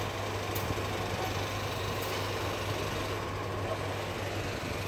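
Electric table fan running: a steady low motor hum under an even whir of moving air, with a few faint ticks.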